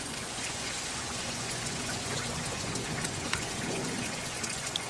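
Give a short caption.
Steady trickling and splashing of garden pond water.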